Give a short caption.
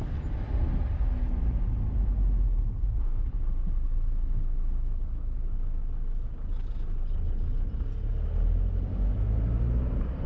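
Engine and road noise inside the cabin of a moving taxi van.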